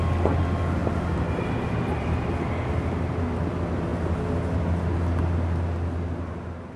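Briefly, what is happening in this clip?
Steady low hum of outdoor city background noise.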